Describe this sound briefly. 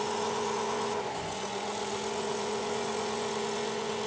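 Truck engines at high revs during tyre-smoking burnouts. First a Ford F-250 Super Duty's Triton V10 is held high.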